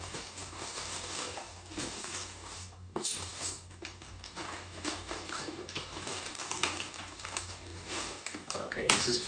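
Rustling and crackling of packing material and cardboard as a potted plant is unpacked by hand from a shipping box: irregular small crinkles and clicks, with a sharper crackle about three seconds in.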